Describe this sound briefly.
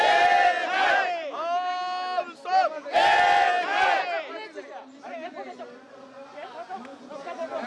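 A crowd of men chanting protest slogans in unison, each call long and held.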